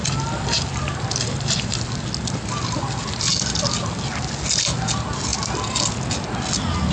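Lime halves squeezed by hand over a clay mortar of pounded chillies: faint wet squishes and scattered small clicks and ticks as the juice is pressed out.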